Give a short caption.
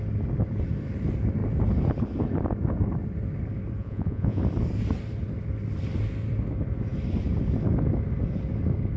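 A small fishing boat's motor running steadily with a low hum, under wind buffeting the microphone and water sloshing against the hull.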